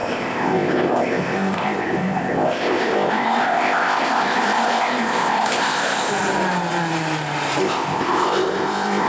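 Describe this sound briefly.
Alpine A110 rally car's rear-mounted four-cylinder engine revved hard and lifted off over and over as it is driven through a tight slalom.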